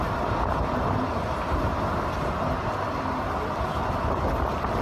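Steady outdoor city rumble of traffic, with wind on the microphone and a few light knocks and clicks.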